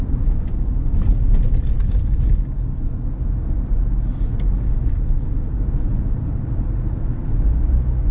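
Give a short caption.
Car driving on city streets: steady low road and engine rumble.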